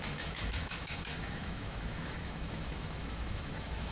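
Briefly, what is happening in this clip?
Coloured pencil scratching on paper as dark green is shaded in, with a faint steady hum underneath.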